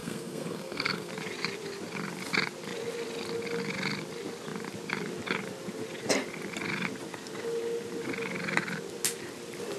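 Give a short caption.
Pet cat purring steadily while licking and chewing on an object.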